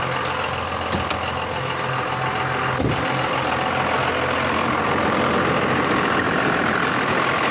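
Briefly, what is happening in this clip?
A motor running steadily with a low, pulsing hum and a rushing noise that swells and eases.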